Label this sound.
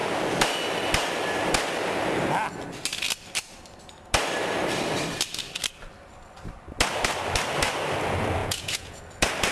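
gunshot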